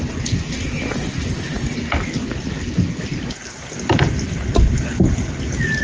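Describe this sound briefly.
Apricot pits dropped one by one onto a wooden tray, each landing with a sharp tap, about six taps spread irregularly. Faint bird chirps in the background.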